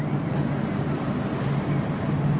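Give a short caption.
Steady low diesel drone from a passing tugboat and barge, under a loud, even wash of choppy water.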